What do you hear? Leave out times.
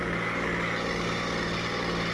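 Bare tractor diesel engine running on the shop floor with a steady clatter.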